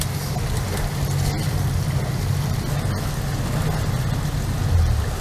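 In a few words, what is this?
boat engine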